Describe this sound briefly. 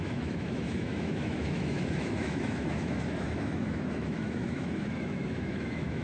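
Heavy freight train of open gondola wagons rolling past close by: a steady rumble of steel wheels on the rails, with clickety-clack as the wheels cross rail joints.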